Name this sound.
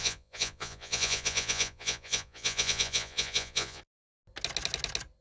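typewriter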